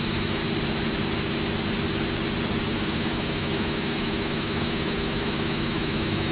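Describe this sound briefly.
Steady hiss of the cockpit headset audio, with the Cessna 206 Stationair's engine humming low and steady underneath as the plane flares over the runway to land.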